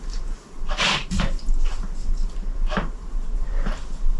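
Kitchen knife scoring the fat and rind of a raw pork joint for crackling: about half a dozen short, irregular cutting scrapes. The knife is one that needs sharpening.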